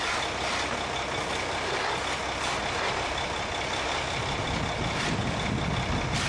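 Ready-mix concrete truck running steadily while wet concrete slides down its chute into a wooden form, with irregular scrapes and knocks of a shovel and a hoe working the concrete.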